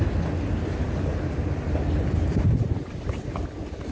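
Outdoor wind buffeting the microphone: an uneven low rumble with a louder gust about two and a half seconds in.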